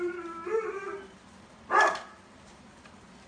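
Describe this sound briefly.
Puppies whining and howling in drawn-out, wavering whines, with a couple of short sharp yelps between them.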